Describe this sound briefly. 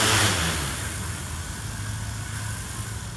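Large heavy-lift multirotor drone's propellers and motors droning, the pitch wavering as throttle changes while it hovers low and descends.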